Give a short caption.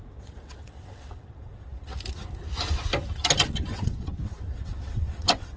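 Ratchet spanner clicking in quick runs as it turns a bolt on a car's rear suspension arm.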